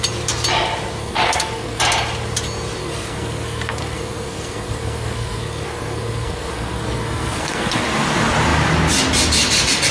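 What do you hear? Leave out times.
Metal scrapes and clicks from a screwdriver and hands working on a rear drum brake's shoes and springs.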